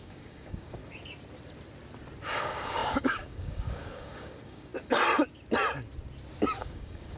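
A person clearing their throat about two and a half seconds in, then coughing three times in quick succession.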